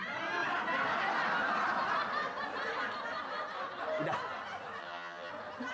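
Audience laughter from many people bursts in all at once and slowly dies down. A single sharp click stands out about four seconds in.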